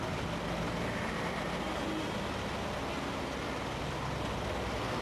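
Steady road traffic noise with the low hum of a vehicle engine running.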